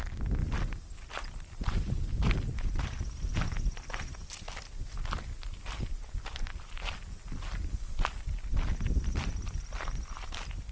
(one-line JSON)
{"title": "Grass Lake Sanctuary - Driveway Soundwalk", "date": "2010-07-18 03:41:00", "description": "These are the sounds of me opening and closing the mailbox on Grass Lake Road, and then walking up the long driveway, to the house where the Sanctuary's caretaker lives. At the end of the recording, you hear me ring the doorbell.\nWLD, Grass Lake Sanctuary, field recording, Tom Mansell", "latitude": "42.24", "longitude": "-84.06", "altitude": "305", "timezone": "America/Detroit"}